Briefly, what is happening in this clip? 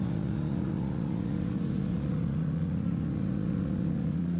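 Snorkeled ATV's engine running hard under load as the quad wades through deep mud and water.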